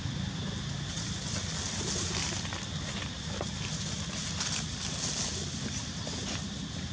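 Dry leaf litter crackling briefly under young macaques a few times about halfway through. Behind it is a steady outdoor background of a low rumble and a high hiss that swells and fades every second or two.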